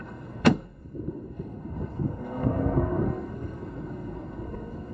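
A vehicle passing, its engine hum swelling and fading in the middle, over wind on the microphone. A single sharp click about half a second in.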